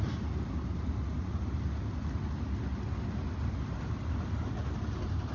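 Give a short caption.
Dirt-track race car engines running steadily on the speedway, heard as a continuous low rumble.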